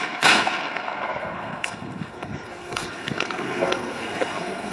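Shotgun shots on a clay shooting range: one loud shot about half a second in, echoing, then two fainter, more distant shots about two and three seconds in.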